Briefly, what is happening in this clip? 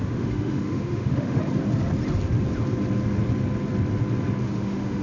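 Steady road and engine noise of a car driving on a highway at night, heard from inside the cabin.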